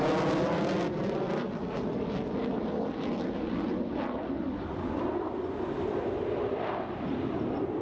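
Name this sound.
jet aircraft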